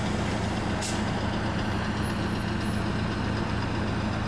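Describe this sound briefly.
Isuzu Erga Type-B non-step city bus pulling in and standing at a stop: runs of short high beeps, several sharp air-brake hisses and a steady engine idle.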